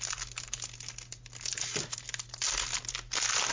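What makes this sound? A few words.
card pack wrapper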